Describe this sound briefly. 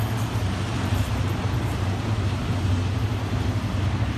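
Passenger carriages of a diesel-hauled Thai train rolling past close by on the rails.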